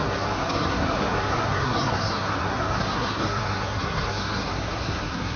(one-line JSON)
{"title": "Epicerie du Platane, Niévroz, France - drinking a coffee on the terrace of the grocery store", "date": "2022-07-22 11:20:00", "description": "Cars mostly.\nboire un café à la terrasse de l'épicerie.\nDes voitures surtout.\nTech Note : Sony PCM-M10 internal microphones.", "latitude": "45.83", "longitude": "5.06", "altitude": "185", "timezone": "Europe/Paris"}